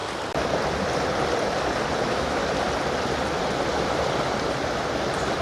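Creek water flowing steadily, a constant rush of water that gets a little louder about half a second in.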